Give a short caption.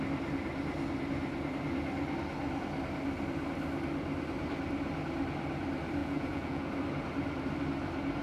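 Caterpillar 330D L excavator's diesel engine running steadily as the machine digs dirt and loads it into a dump truck.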